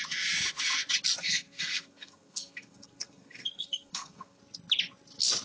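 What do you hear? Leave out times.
A common linnet singing: a run of rapid, rough twittering notes.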